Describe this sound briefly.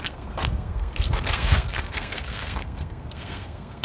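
Footsteps on pavement and the crinkle of wrapper litter being picked up and dropped into a plastic trash can, with scattered short clicks.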